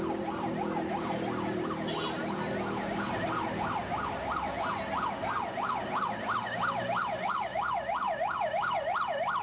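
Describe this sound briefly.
Ambulance siren on a fast yelp.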